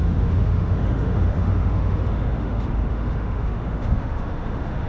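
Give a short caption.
Cars driving past on a city street.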